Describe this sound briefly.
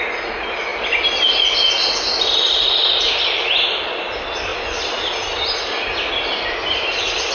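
Several songbirds singing, with rapid trills and short falling chirps that come and go, over a steady background hiss.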